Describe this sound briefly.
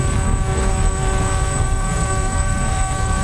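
AXN Floater Jet RC plane's electric motor and propeller whining at a steady pitch over a rush of wind on the onboard camera.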